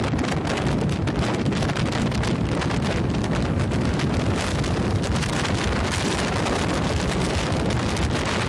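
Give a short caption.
Steady wind rushing over the microphone of a camera mounted on a moving motorcycle's handlebars, with the motorcycle's engine running underneath at riding speed.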